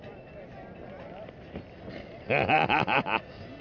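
People talking: faint voices for the first couple of seconds, then a short, loud burst of speech of a few syllables about two and a half seconds in.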